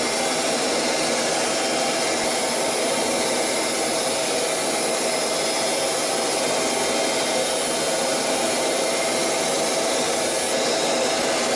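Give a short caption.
CNC lathe turning a metal workpiece, the cutting tool shaving off chips: a steady machine whirr with a few constant tones running through it.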